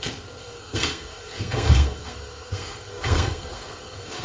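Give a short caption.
Irregular knocks and bumps as a lawnmower body panel is handled and shifted on its paint stand.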